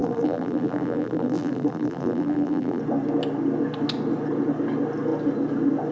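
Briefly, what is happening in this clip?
Sound from a television playing, a steady dense sound with no speech.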